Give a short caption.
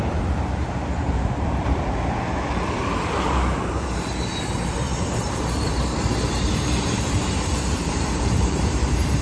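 Demolition-site noise: a Liebherr high-reach demolition excavator's diesel engine drones steadily while its jaws break up the concrete building, with debris clattering down and road traffic passing by.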